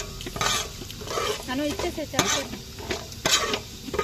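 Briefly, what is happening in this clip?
Steel ladle stirring and scraping mustard seeds, cumin and dal around an aluminium pot, with the seeds sizzling in oil: the tempering stage of a South Indian dish.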